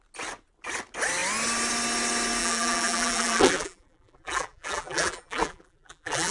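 Power drill with a 16 mm hole saw cutting through a fabric tank bag: a couple of quick trigger blips, then one run of about two and a half seconds that spins up to a steady whine and ends in a sharp knock, followed by several short bursts and a last spin-up near the end.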